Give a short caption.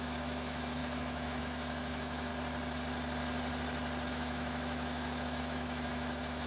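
Cummins 6BT5.9 six-cylinder 5.9-litre diesel power unit running steadily, with a steady high-pitched whine over the engine note.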